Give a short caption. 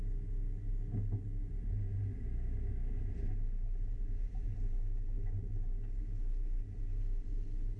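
Jeep Wrangler JK's engine running steadily at low speed with a constant low rumble, with a few faint knocks along the way.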